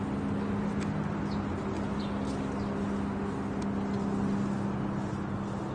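Twin piston engines and propellers of a Tecnam P2012 Traveller droning overhead, a steady hum whose pitch drops a little near the end as the aircraft passes. A few short bird chirps are heard in the first seconds.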